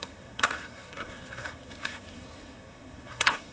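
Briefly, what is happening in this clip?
Scattered, irregular light plastic clicks and taps as tubes of precision screwdriver bits are handled and fitted into plastic storage cases.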